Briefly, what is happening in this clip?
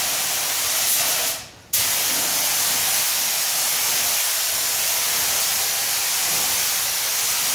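Compressed-air gravity-feed spray gun hissing as base coat blending solvent is sprayed onto panels: a series of trigger pulls.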